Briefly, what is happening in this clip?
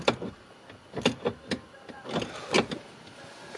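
Ratchet wrench with an extension tightening the top bolt of a steering column shaft: short, uneven runs of sharp metal clicks and clacks.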